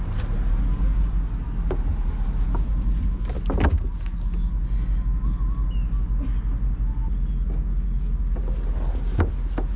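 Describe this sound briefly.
Bucket truck's engine running steadily while its hydraulic boom lifts the bucket, with a few knocks and clunks from the boom and bucket.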